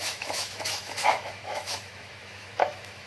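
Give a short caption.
Jicama being grated by hand on a handheld grater over a plastic bowl.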